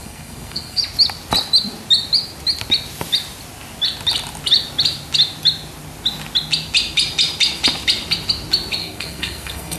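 Ducklings peeping in runs of short, high calls, a few a second, starting about half a second in, with a short break near the middle and a quicker run in the second half. A couple of faint clicks sound among the early calls.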